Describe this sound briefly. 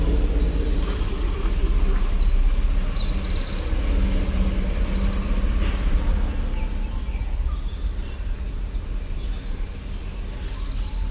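Small birds chirping and trilling, many short calls, over a loud steady low rumble.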